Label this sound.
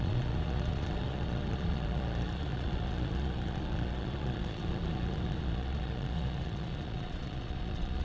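aircraft engine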